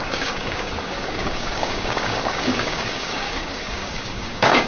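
Food cooking in a large pot over a fire: a steady hiss with faint crackles, then a sudden loud sound near the end.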